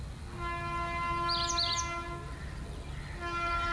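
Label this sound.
train horn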